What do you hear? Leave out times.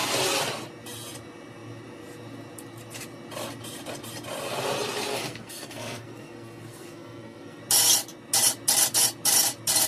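Postwar Lionel O-gauge toy log train running on tubular track, sped up to double speed. A steady motor hum runs throughout.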